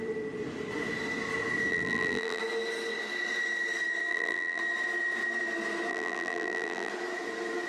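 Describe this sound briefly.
Double-stack intermodal freight train passing: a steady rolling rumble of the container well cars' wheels on the rails, with high wheel-squeal tones that come and go at different pitches.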